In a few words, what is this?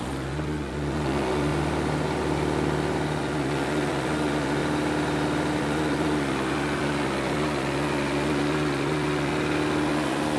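light aircraft engine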